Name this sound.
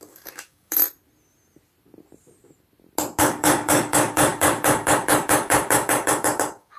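hammer and chisel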